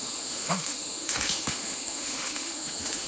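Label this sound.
forest ambience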